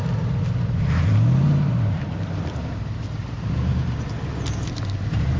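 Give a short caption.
Four-wheel-drive vehicle's engine running steadily while driving.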